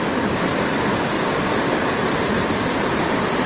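Steady rush of a small rocky stream flowing over a riffle.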